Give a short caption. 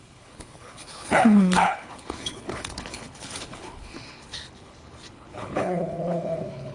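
Dogs vocalizing in rough play.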